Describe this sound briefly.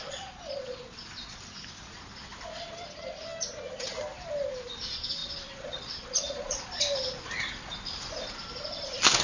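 Many doves cooing in overlapping, repeated phrases, with smaller birds chirping over them and several short bursts of wing-flapping.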